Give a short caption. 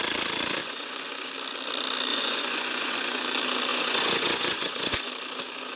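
A 12 kg electric demolition hammer with a pointed chisel bit is breaking a concrete slab. It hammers continuously.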